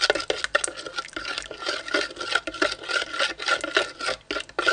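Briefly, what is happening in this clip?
Metal teaspoon stirring in a plastic measuring jug, a continuous rapid scraping and clinking against the bottom and sides, dissolving Himalayan salt in a little warm water to make brine.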